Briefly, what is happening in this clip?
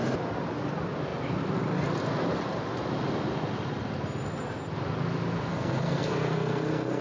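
Street traffic with motorbike and scooter engines running close by, swelling as bikes pull past several times over a steady traffic din.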